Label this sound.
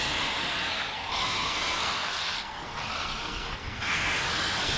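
steam locomotive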